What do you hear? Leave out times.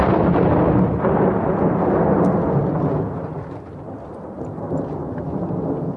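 Dynamite explosion: a sudden blast.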